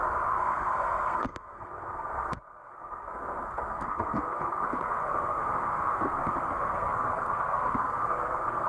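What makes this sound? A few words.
water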